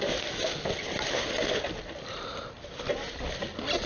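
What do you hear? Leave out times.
Irregular crackles and snaps of dry leaves and sticks being crushed, with a few sharper clicks.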